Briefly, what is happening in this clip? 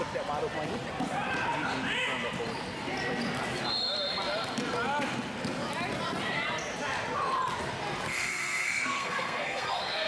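Basketball game sounds in a large gym: a ball bouncing on the hardwood floor amid players' and spectators' voices.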